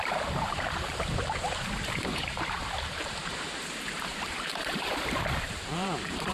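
Sea kayak being paddled: the paddle blades dip in with irregular splashes and drips of water, over a steady low rumble of wind on the microphone.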